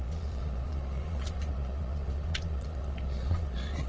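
A few light clicks and taps from handling a small metal ration tin whose pull tab has torn off, over a steady low hum.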